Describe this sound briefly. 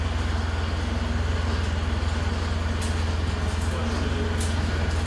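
Forklift engine running steadily with a deep, even hum while it carries a heavy CNC machine slowly through a doorway.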